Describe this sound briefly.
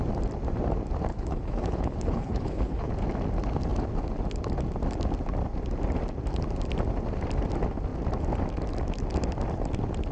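Steady wind rush on the microphone and road noise from a motorcycle at highway speed on a wet road, with scattered light ticks throughout.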